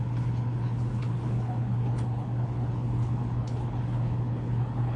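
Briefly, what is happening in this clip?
Cabin noise of a Shinkansen bullet train running at speed.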